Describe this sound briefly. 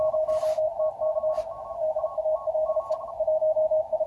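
Morse code (CW) signals coming from the speaker of a uBITX ham transceiver with its CW audio filter switched out.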